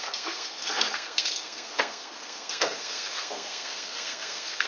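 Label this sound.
sandpaper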